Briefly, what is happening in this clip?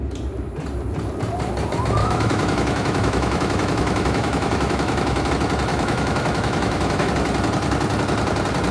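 CNY E900 computerised embroidery machine starting to stitch: a single key beep.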